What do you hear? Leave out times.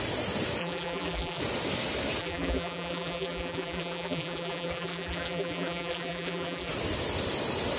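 Floodwater rushing steadily over the concrete spillway of an overflowing irrigation tank, a constant roar of white water.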